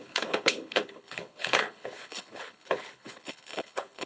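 Irregular knocks, taps and rustles of a plastic ammo can and a cordless drill with a step bit being handled and set down on a tabletop, among loose plastic drill shavings.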